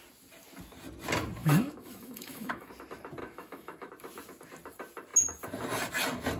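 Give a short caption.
Scraping and knocking as a table saw's blade-tilt mechanism is adjusted and a metal speed square is shifted against the blade.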